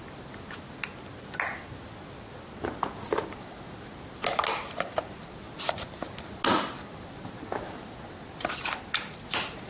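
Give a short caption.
Scattered sharp plastic clicks and snaps from a Honeywell Dolphin 6000 rugged handheld computer as its card slot, battery and back cover are handled and pressed into place.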